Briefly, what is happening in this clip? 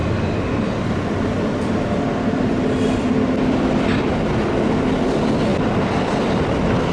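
New York City subway car running, heard from inside the car: a steady rumble and rattle from the wheels and running gear.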